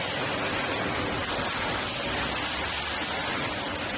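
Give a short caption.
Steady, loud hiss of factory background noise, even throughout, with a faint low hum coming and going underneath.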